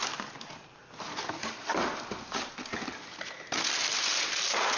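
A cardboard shoebox being handled and opened: a knock about two seconds in, then a loud burst of paper crinkling and rustling near the end as the sneakers are taken out.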